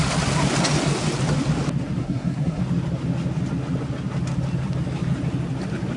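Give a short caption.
Boat engine running steadily, a low hum.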